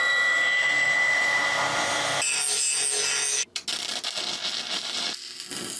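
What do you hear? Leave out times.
Handheld electric power tool running with a steady high whine while sanding Bondo filler off a weld.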